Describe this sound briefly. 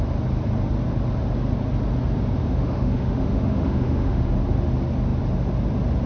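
Steady low rumble of road traffic, heard from inside a car idling at a red light as vehicles pass in front.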